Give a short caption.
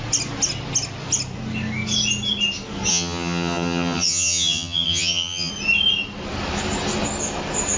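Orange-headed thrush singing: a fast, varied run of whistles and chirps, one phrase after another with short pauses between.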